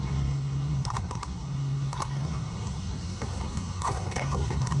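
Light, scattered clicks of e-bike wiring bullet connectors being handled and pushed together by hand, over a steady low hum that grows a little louder near the end.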